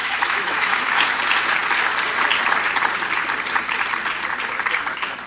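Audience applause, many hands clapping together, starting to thin out near the end.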